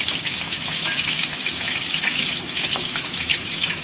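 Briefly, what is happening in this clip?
Cornstarch-coated chicken fillet pieces deep-frying in hot oil in a wok: a steady crackling sizzle. A few sharp knocks come from the spatula against the wok as the pieces are turned.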